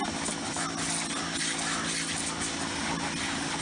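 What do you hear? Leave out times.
Titan electric pressure washer running, its water jet hissing against a plastic sun lounger.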